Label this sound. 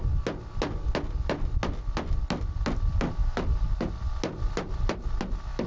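rubber mallet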